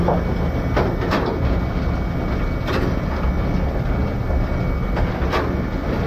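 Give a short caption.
A train running along single track, heard from the cab: a steady low rumble of wheels on rail, with a few sharp, irregularly spaced clicks from the track.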